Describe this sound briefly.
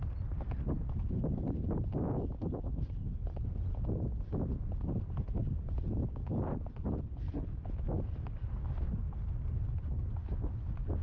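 Horse moving at a fast pace on grass.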